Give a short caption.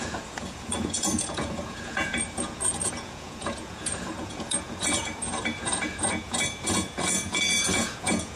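Socket ratchet clicking in short, irregular runs as a nut is tightened down onto a bolt inside a square steel hitch tube, with occasional metal clinks.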